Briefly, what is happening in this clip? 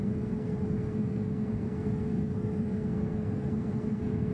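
In-flight cabin noise of a Boeing 787-9 heard from a window seat beside the wing.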